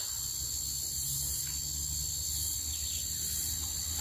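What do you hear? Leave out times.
Steady high-pitched insect trilling over a low rumble.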